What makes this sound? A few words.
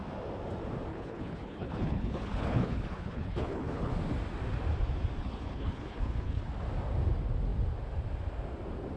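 ocean waves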